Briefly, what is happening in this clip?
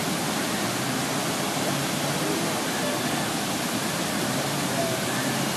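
Large waterfall: a steady, dense rush of falling water.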